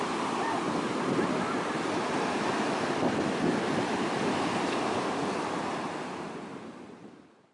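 Ocean surf breaking on a beach, a steady rushing of waves that fades out over the last two seconds.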